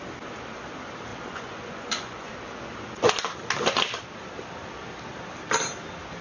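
Sharp metallic knocks and clanks of a rusty steel side cover being pried off a scrapped diesel engine block and set down among tools on a workbench. There is one knock about two seconds in, a quick cluster of clanks around three to four seconds, and another clank near six seconds, over a steady low hiss.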